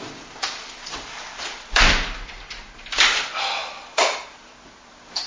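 A front door slams shut about one and a half seconds in, followed by a few lighter knocks and the rustle of plastic shopping bags being carried in.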